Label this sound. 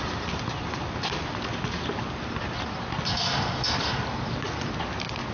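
football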